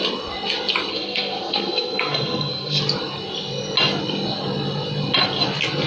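Scattered light clicks and ticks of eating rice and curry by hand from a steel plate, a few with a short metallic ring, over a steady low hum.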